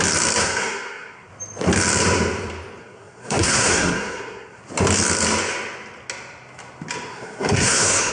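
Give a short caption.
Engine of an 80cc four-stroke super pocket bike being kick-started over and over, about seven kicks. Each kick gives a short burst of the engine turning over that dies away without catching: a hard-starting engine that won't fire.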